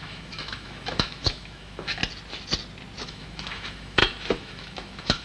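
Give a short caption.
Irregular light clicks and metallic clinks of spoons used as tyre levers on a bicycle wheel rim.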